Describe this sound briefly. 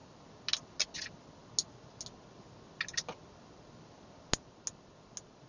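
Small hand tools clicking and scraping against the metal pump head of a dish soap dispenser being repaired. About a dozen sharp, irregular clicks come at uneven intervals, a few of them drawn out into short scrapes.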